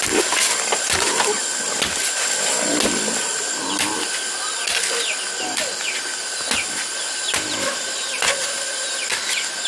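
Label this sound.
wood knocking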